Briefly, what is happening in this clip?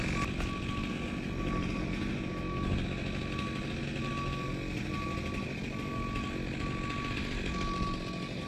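A construction machine's reversing alarm beeps over and over in an even rhythm, over the steady rumble of a running engine.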